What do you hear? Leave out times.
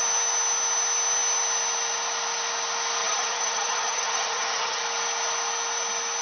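Mostly 3D-printed CNC machine running: a loud, steady motor whir with a few steady whining tones on top that shift in pitch now and then as the stepper motors change speed.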